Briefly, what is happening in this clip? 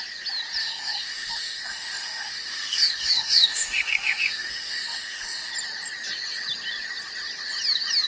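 Wild bush chorus.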